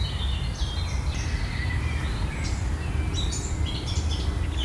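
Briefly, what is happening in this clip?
Woodland birdsong: several small birds singing and chirping at once, many short trills and chirps overlapping throughout.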